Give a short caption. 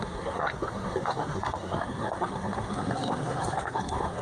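Spring onion curry boiling in an electric rice cooker pot: dense bubbling and popping.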